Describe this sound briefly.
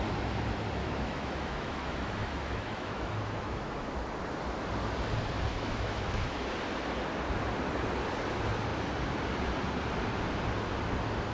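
Sea surf breaking and washing up a flat sandy beach, a steady rush, with wind rumbling on the microphone.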